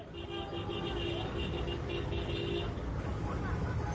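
A car horn beeping in quick repeated pulses, about four a second, for roughly three seconds, over a steady low rumble of passing vehicles and wind.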